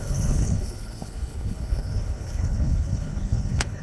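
Small quadcopter drone's propellers whining high overhead, the pitch rising and falling as it holds against strong wind, over a low rumble of wind on the microphone. A single sharp click near the end.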